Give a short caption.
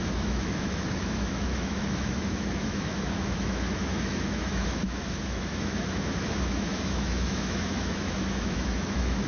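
Steady rush of churning water from an artificial standing surf wave, with a steady low hum beneath it.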